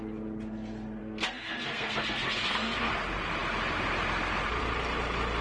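A steady hum stops at a sharp click about a second in, then the step van's engine starts and runs loud, its low rumble getting heavier about four and a half seconds in.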